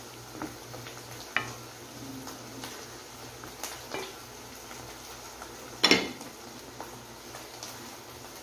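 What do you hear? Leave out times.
Wooden spoon stirring a creamy sauce in a stainless steel pan, with scattered knocks and scrapes against the pan.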